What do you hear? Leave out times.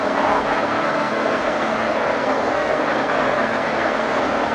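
Motorcycle riding at a steady speed: wind rushing over the microphone, with the Honda CB600F Hornet's inline-four engine running steadily underneath.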